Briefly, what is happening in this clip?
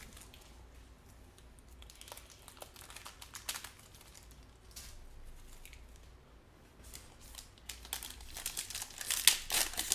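Foil trading-card pack being handled and torn open: scattered light clicks and rustles.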